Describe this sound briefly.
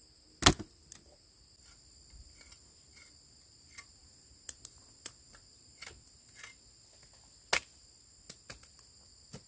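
Insects chirring steadily in two high tones, with scattered sharp clicks and knocks throughout.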